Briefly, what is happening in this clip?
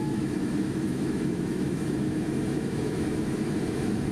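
Steady cabin drone inside a Boeing 787-9 airliner waiting before takeoff, the air and systems noise of the aircraft.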